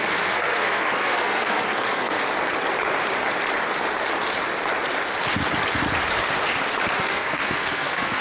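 Audience applauding steadily and densely, many hands clapping at once, with a couple of brief low thumps a little past halfway.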